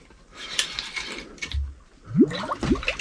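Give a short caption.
Fishing line being hand-pulled up through a hole in the ice as a hooked walleye is landed, with water dripping and sloshing and scattered handling clicks.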